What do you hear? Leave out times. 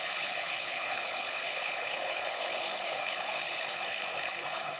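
Twin turboprop engines of a de Havilland Canada Dash 8 airliner running as it taxis: a steady, high turbine whine over propeller drone.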